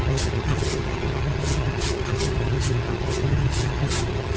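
Aerosol can of temporary hair colour spray going off in short hissing puffs, about ten of them, roughly two a second, as it is sprayed along a hair part.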